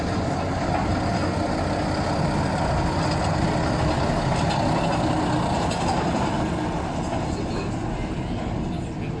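Snowdon Mountain Railway Hunslet diesel locomotive No. 10 running as it pushes its passenger carriage out of the station. The engine and rolling noise is steady, grows louder toward the middle and then eases off.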